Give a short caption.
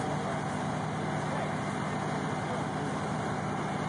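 Fire engine's diesel engine running steadily, a constant low drone.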